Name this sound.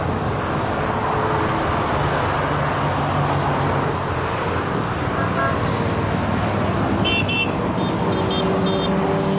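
motorcycles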